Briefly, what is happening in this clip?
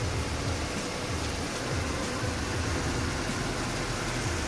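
An old Volvo turbo sedan's engine idling with the air conditioning running while the AC is charged with R134a: a steady, even mechanical and blower noise.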